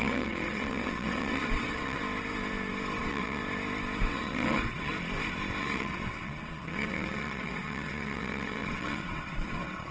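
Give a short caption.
Dirt bike engine running at low speed over a rocky trail, its revs rising and falling with the throttle, with a few sharp knocks and some clatter from rocks under the wheels.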